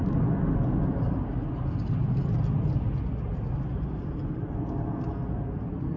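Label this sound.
jet airliner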